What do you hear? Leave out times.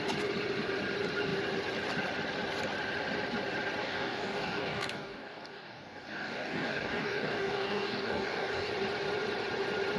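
Wheel loader's diesel engine running steadily, driving the hydraulic system while its pressure is checked with a gauge.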